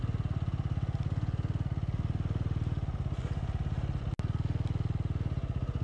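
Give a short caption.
Single-cylinder motorcycle engine running steadily while the bike is ridden slowly over rough ground, with no sharp revving.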